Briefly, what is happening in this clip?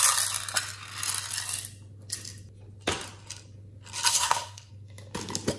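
Plastic slime containers handled and opened by hand.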